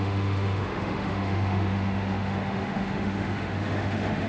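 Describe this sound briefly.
Kubota DC-70 rice combine harvester's diesel engine running steadily under load as it harvests.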